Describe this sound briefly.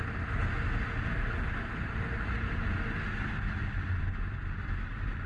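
Motorcycle engine heard through a GoPro Hero 7 Black's microphone while riding.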